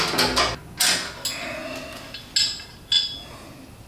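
Metal clinking as a steel support bracket is unbolted from the base of a Laguna C|Flux 1 dust collector and its parts are set down: quick clicks in the first second, then a few separate sharp clinks with brief ringing, stopping about three seconds in.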